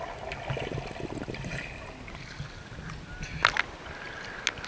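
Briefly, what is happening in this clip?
Underwater sound picked up by a submerged camera: muffled water movement and gurgling with scattered sharp clicks.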